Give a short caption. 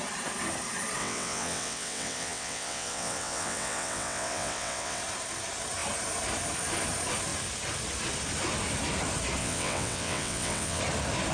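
Rebuilt SR Merchant Navy class three-cylinder Pacific steam locomotive, 35006, passing slowly at close range.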